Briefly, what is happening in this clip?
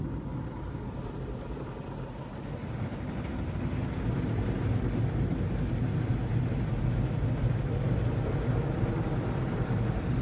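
Automatic car wash heard from inside the car's cabin.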